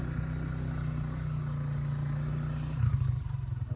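A motor vehicle's engine running close by, steady and loud, then getting louder and rougher about three seconds in.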